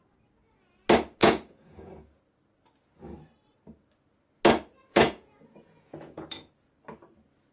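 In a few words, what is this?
hammer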